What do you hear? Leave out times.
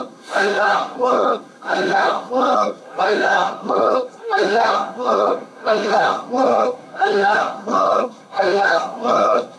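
A group of men chanting zikr in unison.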